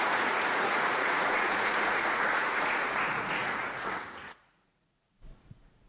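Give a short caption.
Audience applauding.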